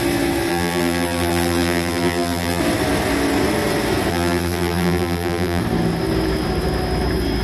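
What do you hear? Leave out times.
A G-rotor dry sump oil pump on a flow bench, spun up toward 9,000 RPM with no relief valve.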